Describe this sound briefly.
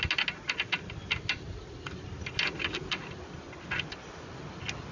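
Quick, irregular light metallic clicks and taps as a small metal washer is handled and slipped back onto the splined rear axle of a Piaggio Fly scooter.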